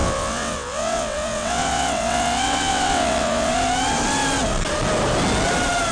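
Brushless motors and tri-blade propellers of a 5-inch FPV racing quadcopter (Emax 2205 2300 kV motors) whining in flight, the pitch rising and falling with the throttle, with a brief dip about a second in.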